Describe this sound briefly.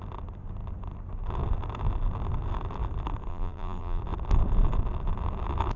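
Wind buffeting the microphone, with a steady low rumble and scattered rattles and clicks as the camera moves about.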